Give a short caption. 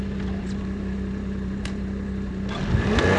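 Snowmobile engine idling steadily.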